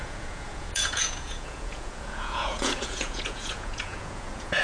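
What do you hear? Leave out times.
A metal spoon clinking and scraping against a small bowl several times, with chewing sounds, as a man eats.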